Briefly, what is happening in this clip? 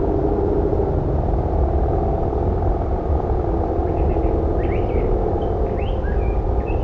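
Outdoor ambience.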